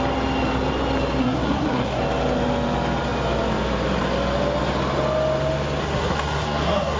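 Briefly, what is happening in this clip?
Volvo wheel loader's diesel engine running steadily under work, its pitch rising and falling again and again.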